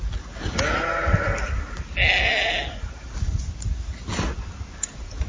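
Sheep bleating twice: a call about half a second in, then a second one starting about two seconds in.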